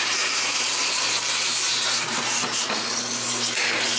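Tyre changer turning a 24-inch wheel on its turntable with a steady low motor hum, while the mounting head drags the tyre's rubber bead over the rim lip in a continuous scraping rub. A few light clicks come about two to three seconds in.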